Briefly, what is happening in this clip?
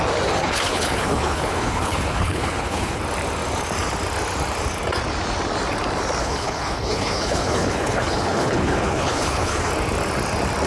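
Outdoor street ambience.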